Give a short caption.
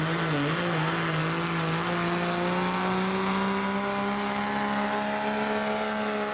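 Dodge Ram diesel pickup's engine running near flat out under full load while pulling the sled.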